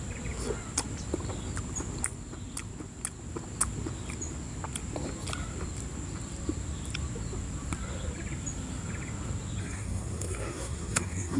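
A person eating with a spoon from a metal pan: scattered sharp clicks of the spoon against the pan and mouth sounds of chewing. Under it runs a steady high-pitched insect drone.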